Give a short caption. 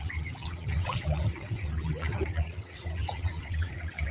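Stream water trickling steadily, with many small clicks and drips scattered through it over a low rumble.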